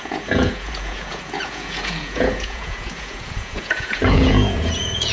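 Sow and her nursing piglets in a farrowing pen: a few short grunts, then a louder, deeper grunt a little before the end, followed by high, wavering piglet squeals.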